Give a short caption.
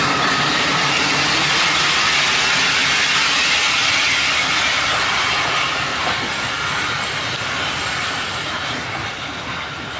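Sri Lanka Railways Class B2b steam locomotive No. 213 moving slowly through the yard, its wheels clicking over the rail joints and steam hissing from the cylinders.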